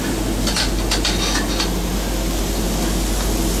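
Small pieces of raw spiced sucuk mix frying on a flat-top steel griddle, a test-fry to check the seasoning, with faint sizzling over the steady hum of a kitchen extractor fan. A few quick light clicks come about a second in.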